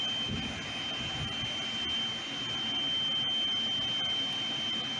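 A steady high-pitched tone over the low rumble of a train approaching in the distance, in open railway-station air.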